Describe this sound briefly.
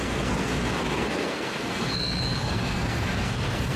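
Intermodal freight train's cars rolling steadily past at track side: a continuous rumble and clatter of steel wheels on the rails.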